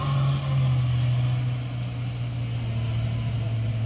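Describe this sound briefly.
Heavy diesel truck engine running under load on a steep climb, a steady low drone.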